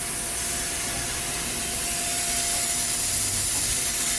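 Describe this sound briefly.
Tormach 1100M CNC mill spot-drilling and drilling through-holes in thin mild steel under flood coolant.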